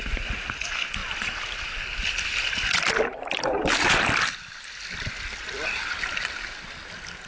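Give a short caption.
Wave-pool water sloshing and splashing against a camera held at the surface, heard muffled through a waterproof case.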